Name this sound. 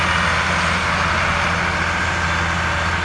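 tractor engine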